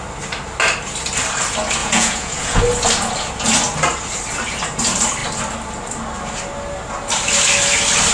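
Water coming to the boil in a large aluminium pot on a gas stove: a steady hiss with irregular small bubbling pops, growing louder near the end.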